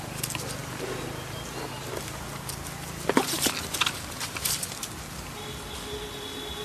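Troop of long-tailed macaques crowding over food: a few short, sharp sounds bunched together about halfway through, over a low steady hum, with a thin high steady tone joining near the end.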